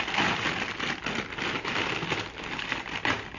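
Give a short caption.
Clear plastic packaging crinkling and rustling as it is pulled off a toy dump truck, almost continuously.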